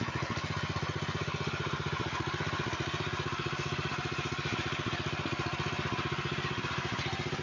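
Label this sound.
petrol engine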